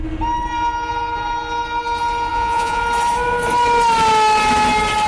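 Indian Railways electric locomotive sounding one long, continuous air horn as it approaches at speed, over the low rumble of the train. A little under four seconds in, the horn's pitch drops slightly as the locomotive passes.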